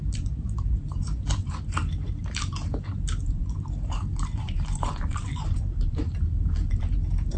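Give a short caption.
A person chewing and biting roasted chicken and fried potatoes, with many small crunches and clicks scattered irregularly throughout.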